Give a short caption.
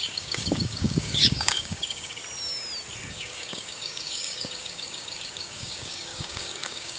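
Open-air ambience with birds chirping and calling now and then in short, high, sweeping notes.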